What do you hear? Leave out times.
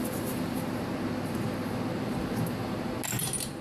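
Metal clinks of a spark plug wrench working the spark plug out of a Husqvarna 450 chainsaw engine, a few light clicks.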